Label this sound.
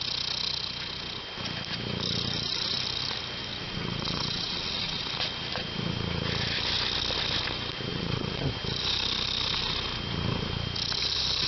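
cat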